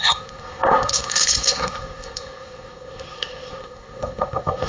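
Metal measuring spoon clinking against a jar and scraping as Dijon mustard is scooped out: a sharp clink about a second in, then about a second of scraping, with a few light utensil clicks near the end.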